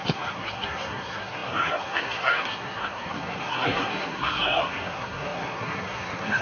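Distant, indistinct voices of players and people on the sideline of an outdoor football field, with scattered short bird chirps.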